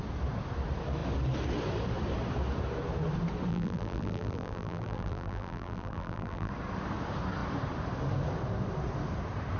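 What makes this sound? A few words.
road traffic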